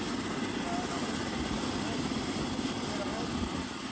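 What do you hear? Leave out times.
A helicopter running close by: a loud, steady rush of turbine and rotor noise, with men's voices talking underneath it.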